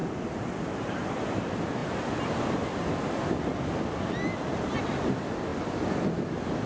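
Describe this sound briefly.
Fireworks display going off without pause, many bursts running together into a steady rumbling, crackling noise with no single loud bang standing out.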